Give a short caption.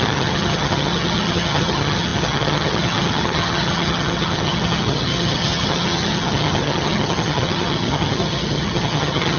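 BNSF oil train of tank cars rolling past, a steady rumble and clatter of steel wheels on the rails.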